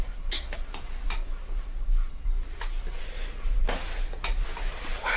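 Scattered soft clicks and taps at irregular intervals over a steady low hum, with a short rustle near the end.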